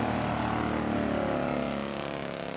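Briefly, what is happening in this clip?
Thunder Car race car engines running at speed.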